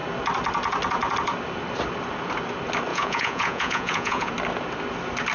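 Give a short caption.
ABKO Hacker K7900 mechanical keyboard with Kailh clicky optical switches and PBT keycaps being typed on: fast runs of crisp key clicks in bursts, with brief lulls between them.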